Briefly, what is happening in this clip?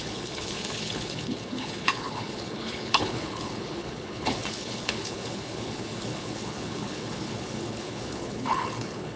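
Rice-flour flatbread (sarvapindi) sizzling on an iron tawa, with a metal spatula scraping and tapping against the pan as the bread is pressed and flipped. The scrapes come at irregular intervals.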